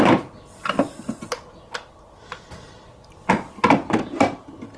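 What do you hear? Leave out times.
Plastic clicks and knocks from handling an ice cream maker's motor unit, lifted off the bowl and set back on.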